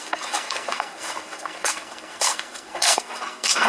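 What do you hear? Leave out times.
Sharp clicks and knocks at intervals.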